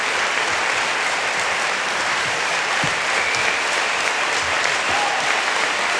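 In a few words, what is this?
applause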